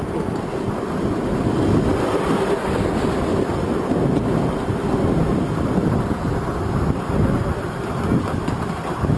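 Steady rumble and rattle of a ride-on scale model tram running along its track, its wheels on the rails.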